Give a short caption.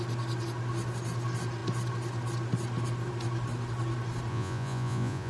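Water-soluble coloured pencil scratching short, quick lines on watercolour paper, faint, over a steady low hum.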